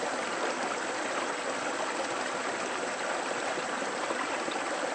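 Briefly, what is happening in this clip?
Shallow rocky stream running over stones and pebbles: a steady, even rush of water with no pauses or single splashes.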